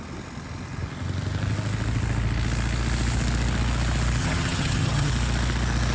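Steady drone of a propeller aircraft engine, growing louder about a second in and then holding at one pitch.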